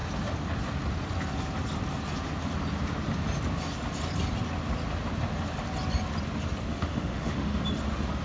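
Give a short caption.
Crawler bulldozer working: its diesel engine runs steadily under load while the steel tracks clank and rattle.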